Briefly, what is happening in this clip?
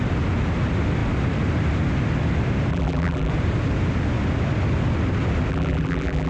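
Steady, loud rush of airflow over the microphone of a camera mounted outside a single-engine light aircraft in flight, with the propeller engine running under it.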